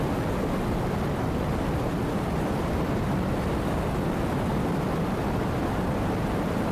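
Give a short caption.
Heavy rain falling steadily: an even, unbroken rush, deeper than it is hissy, with no single drops or rumbles standing out.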